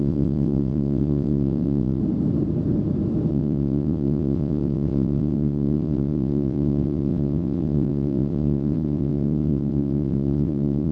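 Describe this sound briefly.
Steady low rumble inside the cabin of a Boeing 737-700 as it taxis, the CFM56-7B engines running at low taxi power.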